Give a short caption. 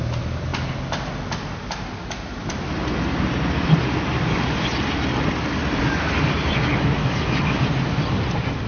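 Street traffic ambience: cars passing.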